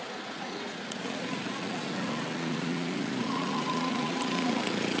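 A motor vehicle's engine drawing near, growing louder from about two seconds in and loudest near the end, over a steady background hiss.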